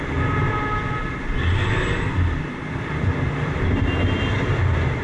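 Street traffic heard from a bicycle riding among cars: a low, uneven rumble of engines and tyres that swells and fades, with a few faint brief high squeals.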